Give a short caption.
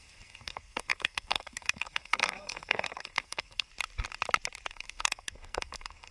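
Heavy rain falling steadily, with many sharp, irregular taps of drops striking close to the microphone.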